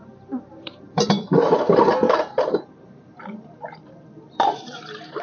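Water scooped with a steel tumbler and poured into a steel bowl, in two pours of about a second and a half each, with a few light clinks of steel vessels.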